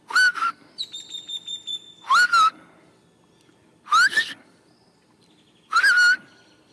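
Birds calling: four loud short calls about two seconds apart, each a note rising in pitch. Between the first two calls, a thin steady high whistle lasts about a second.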